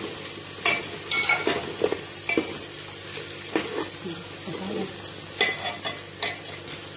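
Perforated steel spoon stirring potato chunks in hot oil in an aluminium pressure cooker, with sharp irregular clinks and scrapes of metal against the pot, over a faint sizzle of frying. The clinks stop about six seconds in.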